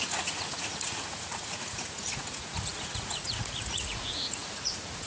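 Hooves of a horse walking on arena sand: faint, soft footfalls. Short high chirps come and go over them.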